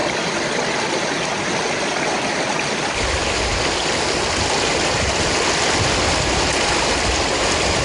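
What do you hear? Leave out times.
Shallow stream running over rocks, with water splashing as hands swish lettuce leaves back and forth in it.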